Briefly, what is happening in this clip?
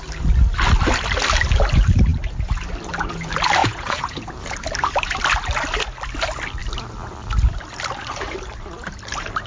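A person splashing and dabbling in swimming pool water: irregular trickling and sloshing, broken now and then by heavier splashes.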